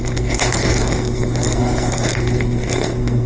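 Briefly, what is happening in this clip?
Small plastic component bag crinkling and crackling as it is handled and opened to get resistors out.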